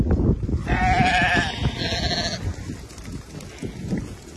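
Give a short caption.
Flock of Karakachan sheep on the move, bleating a few times.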